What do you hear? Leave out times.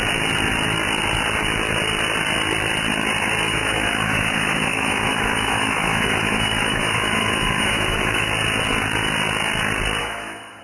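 Tesla coil firing, its arcs crackling in a loud, steady buzz as they strike out into the air and onto a nearby target.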